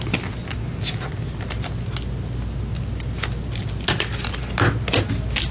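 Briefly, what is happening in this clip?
A few light clicks and ticks of cards and a plastic top loader being handled.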